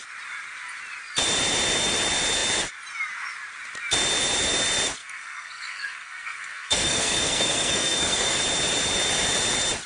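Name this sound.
metal lathe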